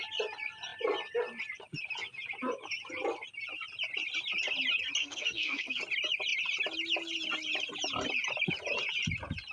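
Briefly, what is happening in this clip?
A flock of 12-day-old broiler chicks peeping continuously, many short high chirps overlapping into a steady chorus.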